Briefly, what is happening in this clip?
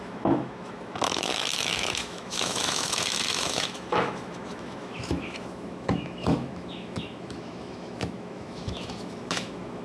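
A tarot deck being shuffled by hand.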